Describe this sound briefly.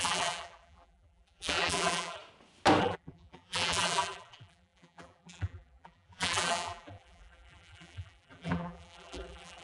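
Nail gun firing nails into wooden door casing.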